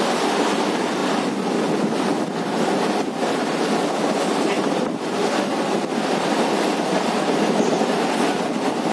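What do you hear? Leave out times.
Electric suburban local train running at speed, heard from on board.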